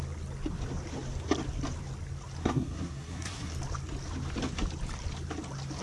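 Outboard motor idling with a steady low hum, while small waves slap irregularly against the boat's hull.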